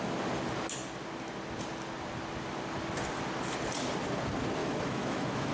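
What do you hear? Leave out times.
Honda Odyssey minivan's sliding door pushed by hand along its track on a newly replaced centre roller, rolling with a few sharp clicks.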